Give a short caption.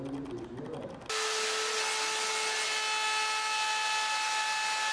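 Handheld Makita router running at full speed as it trims the edge of a curved walnut piece, a steady high whine.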